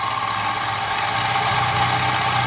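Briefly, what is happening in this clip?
Small milling machine running with an end mill cutting metal: a steady whine made of several pitches over the grind of the cut.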